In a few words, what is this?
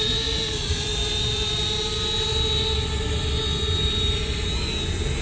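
drone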